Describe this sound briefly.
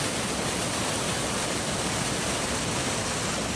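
Rushing water of a small waterfall and rapids pouring over rocks, a steady full rush.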